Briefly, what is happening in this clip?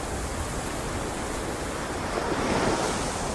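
Ocean surf.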